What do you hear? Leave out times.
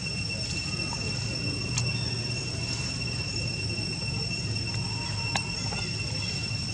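Insects trilling with one unbroken high-pitched drone over a low background rumble. A few sharp clicks or knocks break in.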